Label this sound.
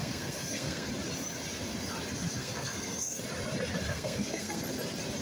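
freight train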